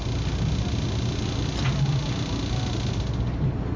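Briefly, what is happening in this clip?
Steady low engine rumble with wind and water noise, as from a small boat underway on open water.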